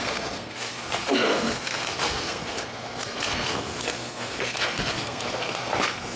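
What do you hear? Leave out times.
Thin Bible pages rustling and flicking as they are leafed through to find a passage: an irregular crackly rustle with sharp page flips.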